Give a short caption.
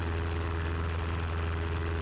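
RLU-1 Breezy's pusher engine and propeller running steadily in flight, a constant low drone with no change in power. Steady wind rush over the open airframe is mixed in.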